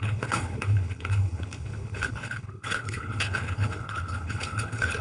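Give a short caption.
Sandpaper sheet being handled and clipped onto the pad of a Black & Decker palm sander: soft paper crinkling and scattered small clicks, over a low steady hum.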